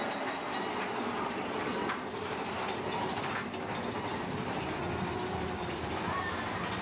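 Steady, loud running noise of a moving vehicle, with thin squealing tones gliding in and out near the end.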